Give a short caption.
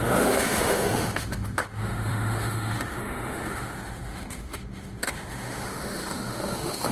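Skateboard wheels rolling over a concrete skatepark surface, swelling as the board picks up speed, with several sharp clacks of the board's deck and wheels slapping down on the concrete.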